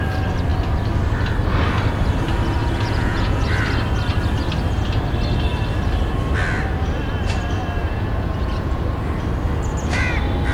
Khirki, New Delhi, Delhi, India - General ambience around the old mosque 1
General city ambiance recorded from the flat roof of the very interesting old mosque in Delhi.